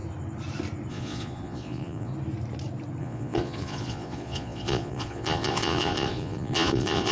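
Chopped vegetables tipped into an aluminium cooking pot, with a sharp metallic knock about halfway through and then two quick runs of ringing taps on the pot near the end, knocking the last of the onions, tomatoes and chillies in. A steady low hum runs underneath.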